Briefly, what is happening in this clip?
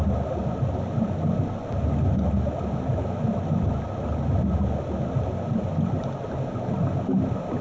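Underwater ambience picked up by a submerged camera in a shallow lake: an uneven low rumble of moving water with scattered faint ticks.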